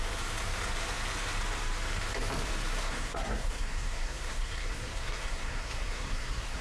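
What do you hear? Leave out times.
Shredded vegetables and chicken sizzling steadily in a nonstick wok as a spatula stirs and tosses them, with a few light taps of the spatula on the pan.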